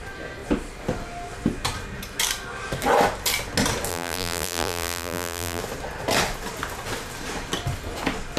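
Hands unwrapping and opening a cellophane-wrapped cardboard box of trading cards: irregular crinkling, rustling and light taps, loudest about two and a half seconds in.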